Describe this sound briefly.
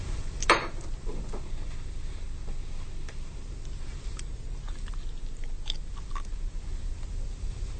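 A steady low rumble.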